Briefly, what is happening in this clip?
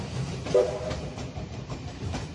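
Steam locomotive 2705 approaching and passing.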